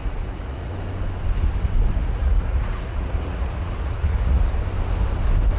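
Insects chirring in one steady high-pitched note, over a low rumble that grows louder near the end.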